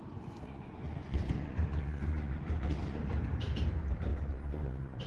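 Low rumble of heavy traffic crossing the nearby highway bridge, building about a second in and easing near the end, with a few faint clicks.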